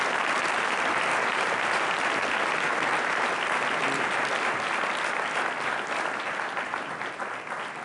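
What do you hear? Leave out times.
Audience applauding.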